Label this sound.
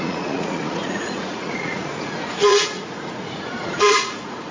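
train whistle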